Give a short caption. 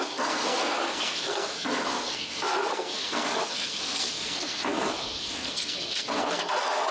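Dried rice grain scraped across a concrete drying floor and scooped with a wooden box scoop, rushing as it pours into woven sacks, in repeated, uneven scoops.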